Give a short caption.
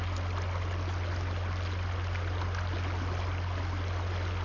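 River water flowing steadily: an even rush of moving water, with a steady low hum beneath it and a few faint ticks.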